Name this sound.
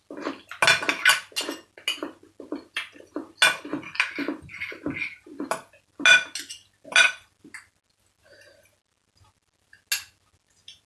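cutlery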